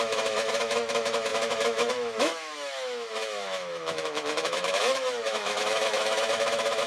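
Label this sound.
ATV engine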